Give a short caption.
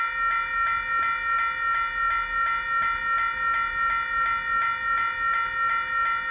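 Level-crossing alarm bell ringing in a fast, even rhythm.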